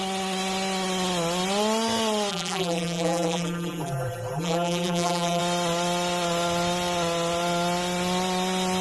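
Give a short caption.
Ported Stihl MS461 two-stroke chainsaw with a 36-inch bar and semi-chisel chain, cutting cypress.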